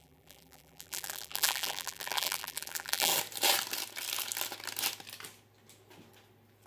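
A 1992 Fleer Ultra trading-card pack wrapper crinkling and tearing as it is opened by hand, starting about half a second in and stopping a couple of seconds before the end.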